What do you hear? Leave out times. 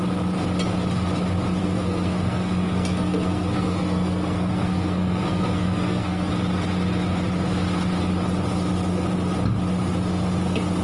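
Steady machine hum, a low drone with a fainter higher tone above it, with a few faint ticks.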